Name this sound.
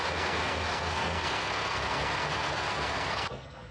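truck engine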